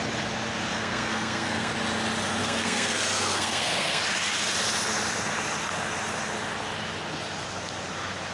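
Steady vehicle engine hum under traffic noise on a wet highway; a hiss of tyres on wet pavement swells and fades about halfway through as a vehicle passes.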